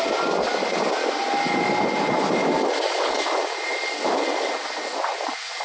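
Airbus BelugaXL's twin Rolls-Royce Trent 700 turbofans running at taxi power as the aircraft taxis: a steady jet hiss with a thin high whine. A fainter whine rises slightly in pitch over the first few seconds.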